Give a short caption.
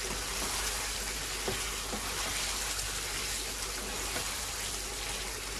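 Chicken pieces in a yogurt marinade frying in a nonstick pan: a steady sizzle.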